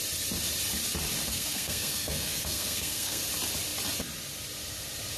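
Diced onions sweating in rapeseed oil in a stainless steel saucepan: a steady, gentle sizzle with a few faint knocks. The sizzle drops a little quieter about three and a half seconds in.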